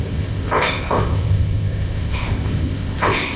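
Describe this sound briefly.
Kitchen knife cutting a potato into finger chips on a wooden chopping board: irregular sharp knocks of the blade striking the board, about a dozen in small clusters.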